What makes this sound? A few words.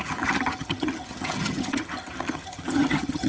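pig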